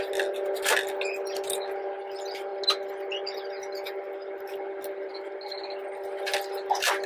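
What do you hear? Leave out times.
Scattered sharp metallic clicks and clinks of pliers and a screwdriver working on a Yamaha RX100 two-stroke engine's crankcase, over a steady hum.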